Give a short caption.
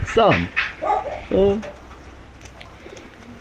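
Domestic pigeons cooing.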